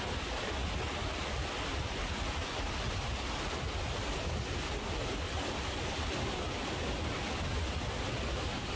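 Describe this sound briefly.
Ocean surf washing steadily, with wind buffeting the microphone and adding a low rumble.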